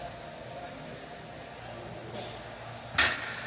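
One sharp metal clank about two and a half seconds in, as the plate-loaded shrug machine's handles and weight plate are let down after the last held rep, with a short ring after it. Steady gym background hum throughout.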